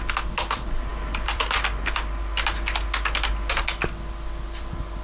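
Typing on a computer keyboard: uneven runs of quick key clicks, thinning out to a pause near the end.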